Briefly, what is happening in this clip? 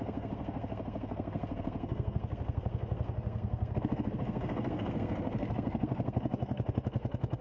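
1949 Field Marshall Series 2 single-cylinder two-stroke diesel engine chugging as the tractor drives along, a steady train of evenly spaced exhaust beats.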